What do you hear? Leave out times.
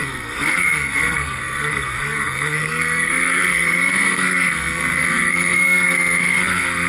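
2018 Ski-Doo Summit X snowmobile's two-stroke engine running under way, its pitch rising and falling with the throttle.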